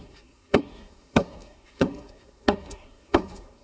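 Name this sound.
log tapping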